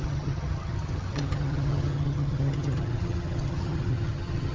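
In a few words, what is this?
background noise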